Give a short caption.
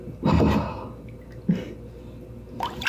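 Water splashing and dripping in several short bursts as a plastic slotted spoon dips into and lifts out of a shallow plastic tub of water holding minnows.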